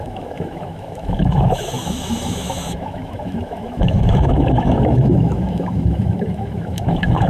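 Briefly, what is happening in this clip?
Scuba regulator breathing heard underwater: a short hiss on each inhale.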